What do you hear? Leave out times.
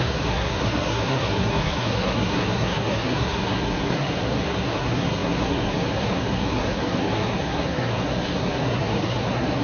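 Cabin noise inside an Embraer 175 jet taxiing: its GE CF34 turbofan engines at low taxi thrust give a steady hum and whine.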